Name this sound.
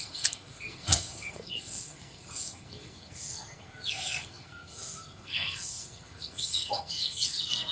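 bird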